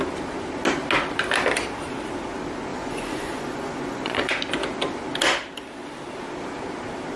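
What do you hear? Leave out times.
Plastic battery-compartment cover on the underside of a CASIO LK-520 keyboard being unclipped and clipped back on.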